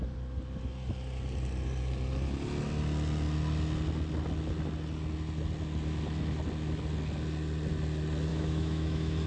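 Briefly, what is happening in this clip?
Small Mercury outboard motor driving a jon boat at speed, a steady engine drone with water rushing past the hull.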